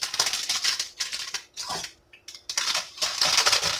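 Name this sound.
packaging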